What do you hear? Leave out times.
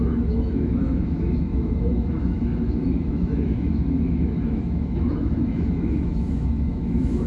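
London Underground S7 stock train running at speed, heard from inside the carriage: a steady rumble of wheels on rail.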